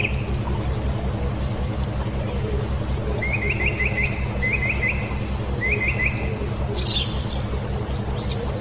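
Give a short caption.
A boat's engine runs steadily with a low, evenly pulsing drone.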